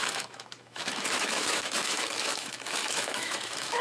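Clear plastic zip-top bags and sticker packets crinkling and rustling as hands rummage through them, with a brief lull about half a second in.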